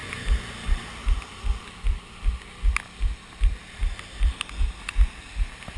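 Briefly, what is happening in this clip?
A runner's footfalls heard through a GoPro action camera.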